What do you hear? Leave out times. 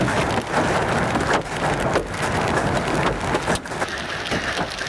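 Heavy rain with large hailstones falling, a steady rush of rain broken by a dense clatter of sharp separate hailstone impacts.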